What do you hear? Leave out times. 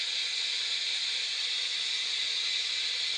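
Arduino spirit box with a TEA5767 FM radio module playing steady FM static hiss through a small speaker as it sweeps the radio band.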